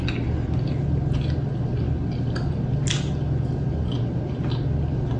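Close-up chewing of pork neck bone meat, with scattered small wet mouth clicks and one sharper click about three seconds in, over a steady low hum.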